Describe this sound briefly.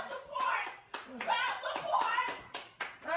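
Excited voices exclaiming over each other, broken by several sharp hand claps.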